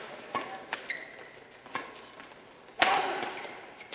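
Badminton rally: rackets hitting the shuttlecock several times, the loudest hit about three seconds in, echoing in a large hall. A short squeak just after one second.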